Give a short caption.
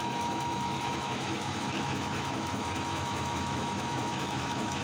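Belt-driven electric meat grinder running steadily, its motor giving a steady whine and hum, with crackling as hard mini cookies are crushed through the grinding plate.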